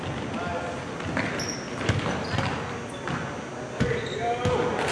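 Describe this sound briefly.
Basketball bouncing on a hardwood court as players dribble, in short irregular strokes, with the voices of players and spectators calling out at times.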